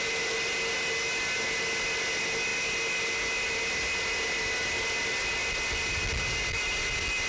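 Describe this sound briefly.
Reciprocating saw with a Milwaukee Torch Nitrus Carbide metal-cutting blade running steadily under load as it cuts through half-inch steel plate, with a constant high metallic whine.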